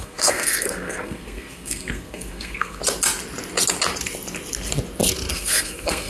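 Baby raccoon sucking milk from a bottle's nipple: faint, irregular wet clicks, a few a second.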